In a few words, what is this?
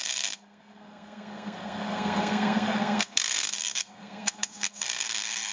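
welder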